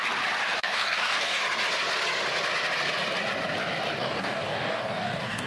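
An AV-8B Harrier's Pegasus turbofan at high power as the jet makes a fast pass and pulls up into a climb. It makes a loud, steady jet rush whose pitch falls as the aircraft goes by, with a deeper rumble building toward the end. There is a brief dropout about half a second in.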